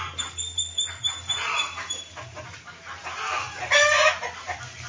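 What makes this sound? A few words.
chicken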